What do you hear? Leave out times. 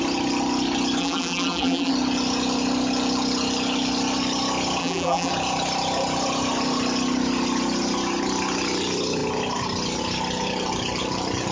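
An engine running steadily at idle, a constant hum with a hiss over it, with no break or change in speed.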